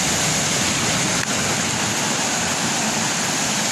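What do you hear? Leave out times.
Sea surf breaking on the shore: a loud, steady rush of water noise with no separate wave surges.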